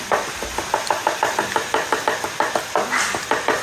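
Cleaver chopping cooked pork offal and blood sausage on a thick round wooden chopping board: quick, even knocks of the blade striking the board, about five a second.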